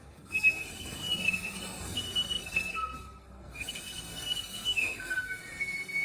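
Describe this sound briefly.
High whistled notes blown into both hands cupped at the mouth, as on a hand flute or a small whistle. The notes waver and slide from one pitch to the next.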